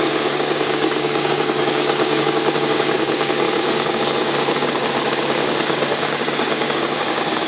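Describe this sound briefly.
Kawasaki KR500 racing motorcycle's two-stroke square-four engine running at a steady idle, its pitch shifting slightly a couple of times.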